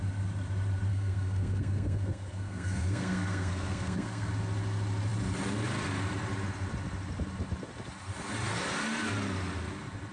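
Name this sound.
truck engine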